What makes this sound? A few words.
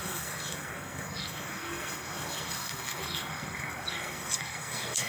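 bird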